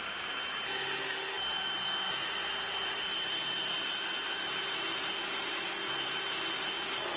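A DeWalt cordless drill runs steadily at constant speed, boring a pocket hole through a pocket hole jig into a pine 2x4. The motor gives a steady high whine over the noise of the bit cutting wood.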